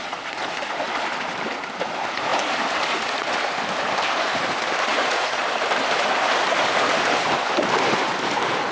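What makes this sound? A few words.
fish splashing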